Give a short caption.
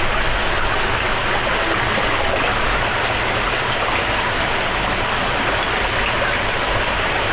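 Small rocky creek running and trickling between boulders into a pool: a steady rush of water.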